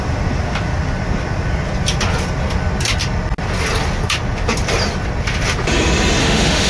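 Steady low rumble of a private jet's cabin, with a few light clicks and knocks.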